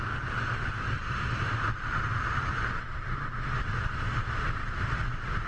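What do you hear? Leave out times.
Skis running fast on a groomed piste: a steady scraping hiss of the ski edges on the snow, with wind rumbling on the action camera's microphone.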